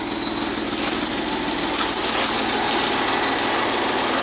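Chrysler Sebring convertible's engine idling steadily, left running to warm up after a jump start; the engine sounds quiet and smooth, the quietest it has sounded in a year and a half.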